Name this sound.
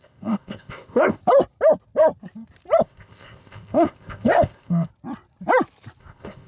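dog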